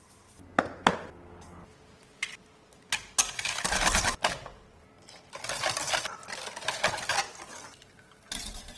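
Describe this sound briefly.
A string of separate kitchen handling sounds: metal utensils clinking and scraping against saucepans and bowls, with knocks and rustles in between and short quiet gaps.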